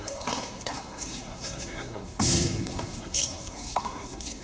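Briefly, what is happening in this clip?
A frontón ball struck by bare hands and rebounding off a concrete wall and floor in a rally.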